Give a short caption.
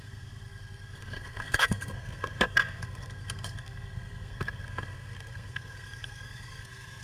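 Victory V92C's V-twin engine idling steadily.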